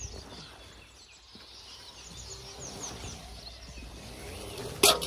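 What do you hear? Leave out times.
Birds chirping in the background.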